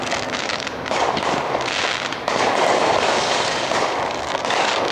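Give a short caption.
Fireworks going off in rapid succession.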